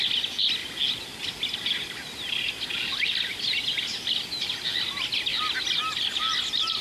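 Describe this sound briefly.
Wild birds chirping and trilling in a dense, unbroken chorus.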